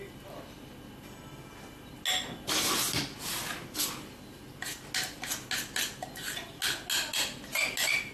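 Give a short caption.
Metal spoon scraping and tapping against a ceramic mixing bowl as thick cake batter is spooned out.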